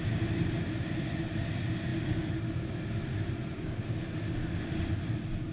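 Yamaha WR250 dirt bike engine running steadily under way at cruising speed, heard from the onboard camera, easing off a little near the end.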